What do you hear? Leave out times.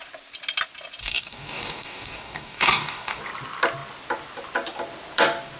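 A screwdriver backing out small screws from a telescope's metal focuser plate: irregular light ticks and scrapes of the blade in the screw heads, with a few sharper clicks now and then.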